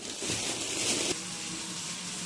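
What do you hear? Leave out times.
Cold water poured from a glass over sliced apples and sugar in an aluminium pot.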